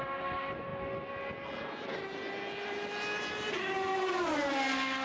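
Rebellion Lola B12/60 LMP1 racing prototype's Toyota 3.4-litre V8 running at high revs on track. Its pitch drops a little about one and a half seconds in, then falls steeply between about three and a half and four and a half seconds in and settles lower.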